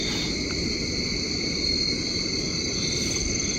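Steady chorus of crickets, several high continuous trills layered together over a faint low background hiss.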